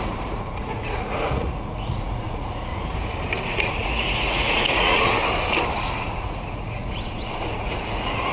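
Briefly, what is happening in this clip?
Electric RC touring car running on a 13.5-turn brushless motor: a whine that rises and falls in pitch as the car speeds up and slows, swelling loudest a few times.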